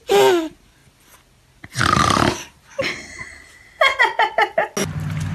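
A baby's short laughing squeal, then a half-second noisy burst about one and a half seconds in, then a quick run of laughs, about six a second, about three and a half seconds in. A steady low hum follows a cut near the end.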